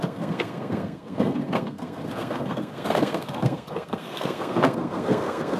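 Canoe hull dragged over grass: a loud, continuous scraping and rustling made of many small crackles.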